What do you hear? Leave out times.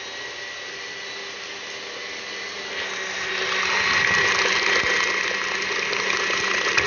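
Electric tilt-head stand mixer running steadily with a motor whine, its beater mixing cream cheese, sugar and vanilla until smooth and free of lumps.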